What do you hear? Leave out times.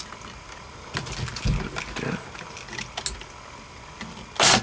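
JG SIG 550 airsoft electric rifle, downgraded to under one joule, firing runs of single shots in quick succession, each a sharp crack.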